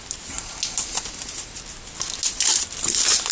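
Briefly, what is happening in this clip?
Crinkling and rustling of a cardboard and plastic product box handled by hand.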